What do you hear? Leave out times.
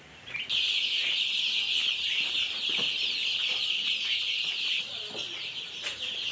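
A brooder full of young chicks peeping all at once.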